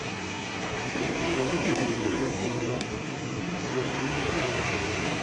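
Steady rushing hum of a fast-running electric fan, with two light clicks about one and a half and two and a half seconds in.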